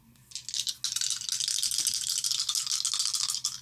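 Astrology dice shaken in cupped hands, a rapid clicking rattle for about three seconds, then cast onto the card spread with a sharp click near the end.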